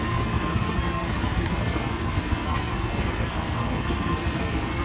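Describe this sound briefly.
Swaraj 855 tractor's three-cylinder diesel, turbocharged and with a modified fuel-injection pump, running steadily at high road speed, with a steady high whine over the engine note.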